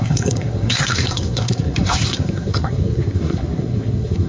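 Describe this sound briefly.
Shallow water and wet mud sloshing over a steady low rumble.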